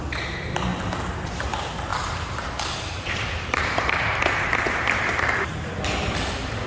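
Table tennis ball clicking off the rackets and table in a rally, with voices in the hall. A louder rush of noise comes about four seconds in.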